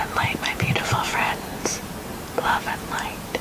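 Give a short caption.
A woman whispering two short phrases.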